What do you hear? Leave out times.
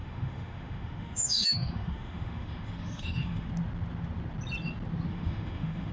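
Songbird calls.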